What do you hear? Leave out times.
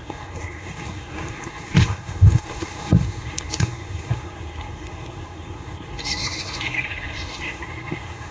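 Cavalier King Charles Spaniel puppies at play.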